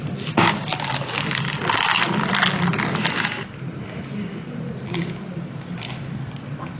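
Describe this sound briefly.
Small handling sounds from a plastic boba tea cup and straw: rustling and a few sharp clicks.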